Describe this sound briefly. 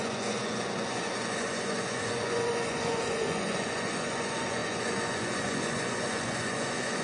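Hand-held propane torch hissing steadily as it heats the generator of a Coleman 425E camp stove, with the stove's diesel flame burning alongside; the torch is trying to get the diesel hot enough to vaporise into a clean blue flame.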